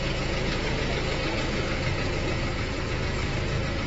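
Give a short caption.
Urban street ambience with a steady low engine hum, like a vehicle idling.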